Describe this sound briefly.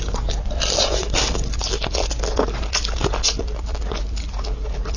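A person chewing and crunching food, with a dense run of short crackling clicks from the mouth and food.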